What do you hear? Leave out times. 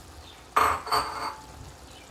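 Pot of potatoes and spinach in tomato sauce simmering with a faint, steady sizzle.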